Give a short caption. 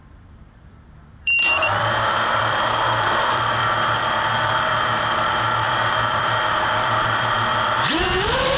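Brushless motors of an FPV racing quadcopter, heard close up from its onboard camera.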